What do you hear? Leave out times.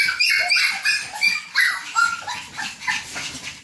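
Cockapoo puppies playing, giving many short high-pitched yips, whines and squeals, with claws clicking on a hardwood floor.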